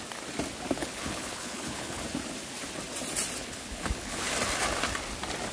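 Rustling and light crackling of dry fallen leaves and twigs as a person moves through brush on a steep slope, with a few faint clicks. It gets a little louder about four seconds in.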